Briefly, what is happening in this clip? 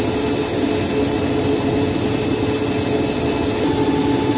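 High-speed film slitting and rewinding machine running steadily.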